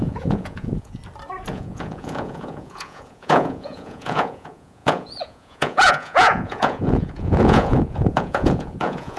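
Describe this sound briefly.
German Shepherd barking in quick bursts.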